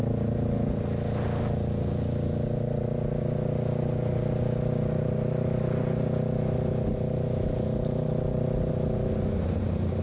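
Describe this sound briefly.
A motorcycle's engine drones steadily at cruising speed, heard from on the bike while riding.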